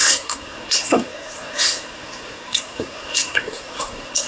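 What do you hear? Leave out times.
Eating sounds of black bean sauce noodles and chicken close to the microphone.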